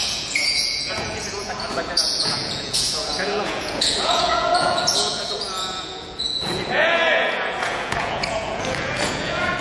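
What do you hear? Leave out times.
Indistinct players' voices and calls through a live basketball game in a large gym, with a basketball bouncing on the hardwood court.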